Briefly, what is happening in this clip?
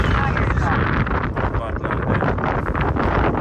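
Gusty wind buffeting the microphone.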